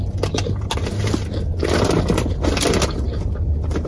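Chewing with crisp crunches, a string of short bites into caramel-and-chocolate-coated popcorn, over a low steady hum.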